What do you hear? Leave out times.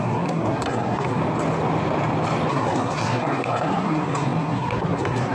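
A motor vehicle's engine running steadily with a low, even hum, and a few scattered clicks and knocks.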